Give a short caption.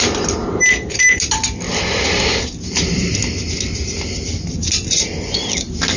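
Scattered light metallic clicks and clinks from a screwdriver working the spring clip on a projector lamp's sheet-metal housing.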